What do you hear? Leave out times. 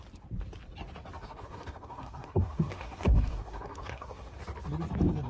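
Dogs panting, with a few sudden thumps.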